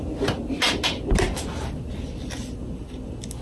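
A few short knocks and clicks of a knife and hands on a cutting board, the loudest a little under one and a half seconds in, followed by quiet room tone.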